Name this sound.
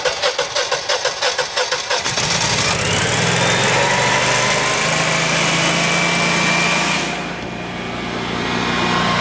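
standby generator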